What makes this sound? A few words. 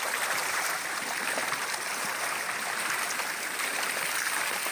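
flowing water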